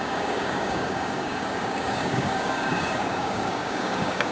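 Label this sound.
ship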